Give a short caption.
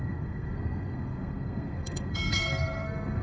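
Steady road and engine rumble heard inside a taxi cruising at highway speed.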